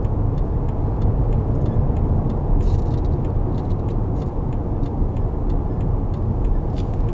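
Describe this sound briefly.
Inside the cabin of a BMW 520d, a 2.0-litre four-cylinder turbodiesel saloon, cruising at motorway speed: a steady low rumble of engine and road noise.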